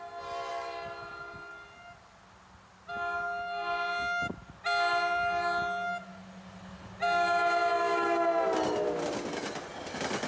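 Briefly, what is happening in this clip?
Commuter train's multi-chime air horn sounding four blasts as it approaches, the last one sliding down in pitch as the train passes.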